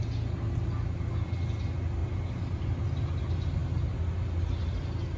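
Steady low mechanical hum, constant in level, with a few faint higher tones running through it.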